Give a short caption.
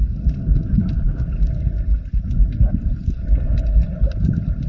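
Underwater water noise heard through a chest-mounted action camera's waterproof housing: steady low sloshing and gurgling from a swimming snorkeler, with scattered knocks.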